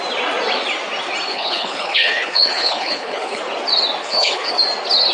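Wild birds calling over a steady outdoor hiss. A sharp chirp drops in pitch about two seconds in, followed by a run of short, high notes.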